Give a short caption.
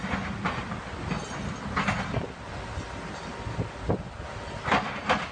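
Hitachi Zaxis tracked excavator's diesel engine running steadily, with irregular clattering knocks and cracks as its bucket grabs and drags flood debris of branches, logs and stones. The river rushes underneath.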